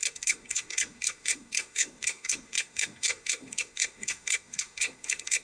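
Clock ticking steadily, about four ticks a second, in an even tick-tock rhythm.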